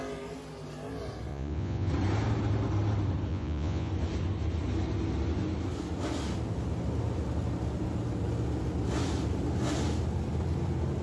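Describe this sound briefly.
Dirt-track race cars' engines running hard through the turns of the dirt oval, the pitch rising and falling as they rev and lift.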